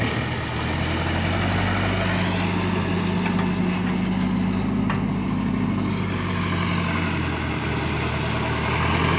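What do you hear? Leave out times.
Heavy diesel engines of a backhoe loader and a farm tractor running steadily.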